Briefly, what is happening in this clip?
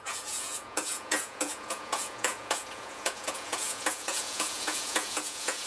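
Steel spatula scraping and clinking against a stainless steel kadai as chopped green chillies are stirred in melted butter.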